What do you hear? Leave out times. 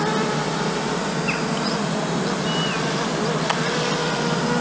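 Ruko F11GIM2 quadcopter drone's propellers buzzing in flight.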